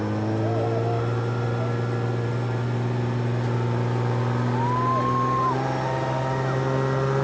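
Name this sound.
4x4 engine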